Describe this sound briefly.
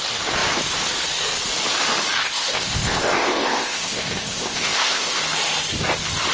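Skis sliding and scraping over snow: a loud hiss that swells and fades in waves with the turns.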